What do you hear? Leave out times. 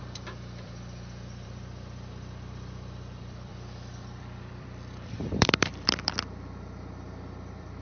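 Electric heat gun running, a steady fan whir with a thin high whine.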